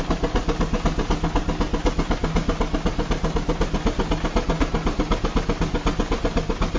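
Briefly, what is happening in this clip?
Steam traction engine running steadily while it drives a flat belt, a fast, even beat that does not let up.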